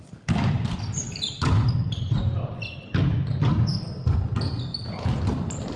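Volleyball being struck during play, several sharp slaps of the ball that echo through a gym. Sneakers squeak briefly on the hardwood court in between.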